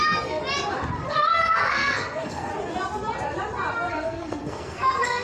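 Young children's high-pitched voices as they play, with a loud shout about one and a half seconds in and another shorter one near the end.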